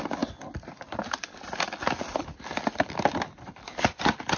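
Plastic blister pack crinkling and the cardboard card backing tearing as an action figure's packaging is peeled open by hand: a dense run of irregular crackles and rips.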